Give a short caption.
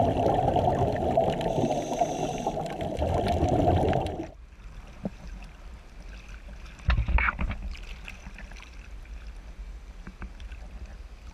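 Muffled underwater sound heard through a camera housing.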